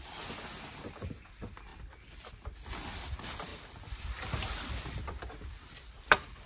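Flysheet fabric rustling as it is handled and rigged, with small ticks and one sharp click about six seconds in.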